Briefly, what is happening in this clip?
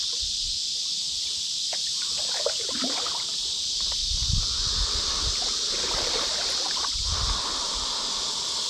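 Stand-up paddleboard paddle strokes in calm river water.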